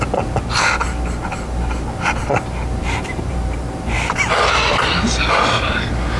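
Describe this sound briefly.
A man breathing heavily and gasping, with a few sharp clicks or knocks.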